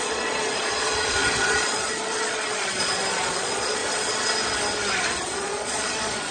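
A hand-held power tool cutting timber boards: a steady motor whine that sags slightly in pitch several times as the blade takes the load, over a rasping cutting noise.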